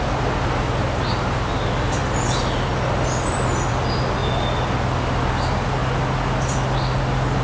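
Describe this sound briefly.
Boat engine running with a steady low hum while small birds chirp now and then above it.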